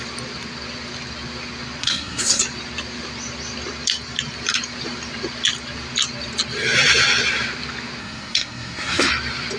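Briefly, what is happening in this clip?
Close-up eating by hand: irregular wet mouth clicks and smacks while chewing.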